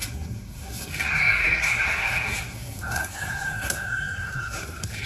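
A rooster crowing: three drawn-out calls of a second or two each, the middle one rising and then holding a steady pitch. Short, irregular tearing clicks of a cow cropping grass come through close by, over a steady low rumble.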